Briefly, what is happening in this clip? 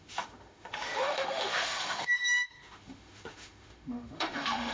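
Metal scraping along a wood lathe's bed as the banjo (tool-rest base) is slid into position.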